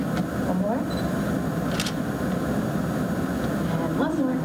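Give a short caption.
Indistinct murmur of several people talking at once in a large room, a steady, unbroken chatter with a few faint sharp clicks scattered through it.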